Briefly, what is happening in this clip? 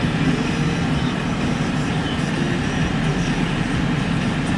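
Steady road and engine noise from inside a slowly moving car, a low rumble with tyre hiss.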